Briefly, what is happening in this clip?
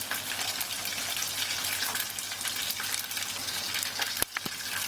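Bone-in beef short ribs deep-frying in hot oil in a small pot: a steady, dense sizzle and crackle.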